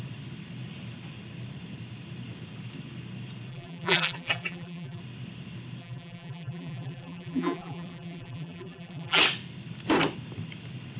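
Steady low background hum, with about four brief soft noises spread through it.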